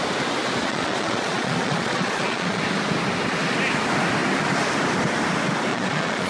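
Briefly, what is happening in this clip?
Ocean surf breaking and washing up the beach, a continuous rushing hiss that swells and eases gently.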